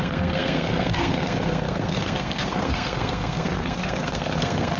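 Rice and mince simmering and bubbling in a frying pan on a gas burner as the liquid reduces down, with a steady even sizzle and faint crackles, stirred through with a spatula.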